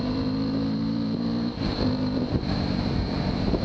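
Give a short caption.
Motorcycle engine running under way, with heavy wind buffeting on the microphone. The engine pitch shifts several times.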